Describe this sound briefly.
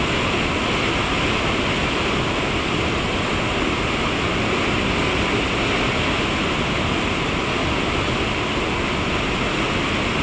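Steady rushing of whitewater rapids churning through a narrow rock canyon.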